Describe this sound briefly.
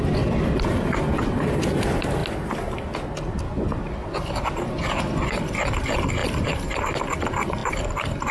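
Granite mortar and pestle grinding and pounding a wet jerk seasoning paste, stone on stone, with quick irregular knocks and scrapes.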